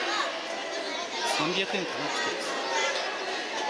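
Many children's voices chattering at once, overlapping and echoing in a large indoor hall.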